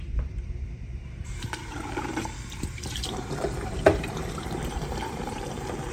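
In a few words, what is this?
hand dryer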